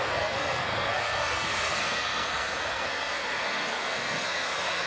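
The two rear-mounted turbofan engines of a Bombardier CRJ900 regional jet taxiing past, a steady jet rush that eases off slightly.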